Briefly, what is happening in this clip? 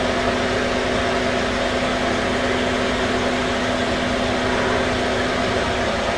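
HHO electrolysis cell fizzing steadily as its electrolyte gives off gas, over a steady low electrical hum.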